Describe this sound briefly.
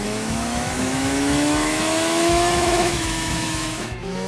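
Kawasaki Z1000's inline-four engine revving up under load, its pitch rising steadily.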